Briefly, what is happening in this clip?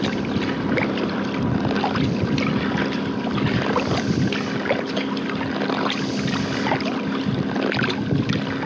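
Paddling a skin-on-frame kayak: the wooden paddle blade dips and drips, with small splashes and water running along the hull. Wind buffets the microphone, and a steady low hum runs underneath.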